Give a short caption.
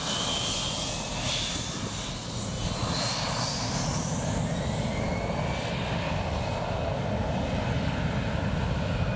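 Gulfstream G450's twin Rolls-Royce Tay turbofans spooling up for takeoff. A whine rises in pitch and settles into a steady high tone over a low rumble that grows louder as the jet begins its takeoff roll.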